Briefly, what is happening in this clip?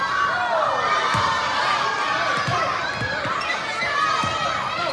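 Many children's voices shouting and calling out over each other in a large echoing gym, with a basketball bouncing on the hardwood court in irregular thuds.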